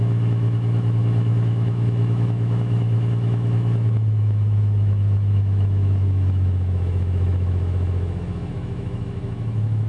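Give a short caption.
1964 Plymouth Valiant's 225 slant six idling at the exhaust while warming up after a cold start.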